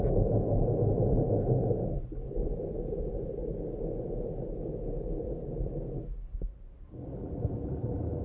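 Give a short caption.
Muffled water noise picked up by an action camera under the water beneath a LEGO RC ship's hull as its propellers turn.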